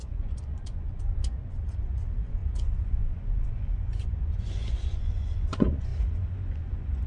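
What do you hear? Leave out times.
Leaves and stems of a Dioscorea elephantipes vine being handled with gloved hands: scattered light clicks and a short rustle.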